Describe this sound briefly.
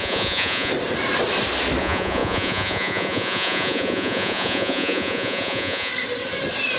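Enclosed autorack freight cars rolling past at speed: steady steel-wheel-on-rail noise with repeated clicking of wheels over rail joints, and a deep rumble that swells and eases as the cars go by.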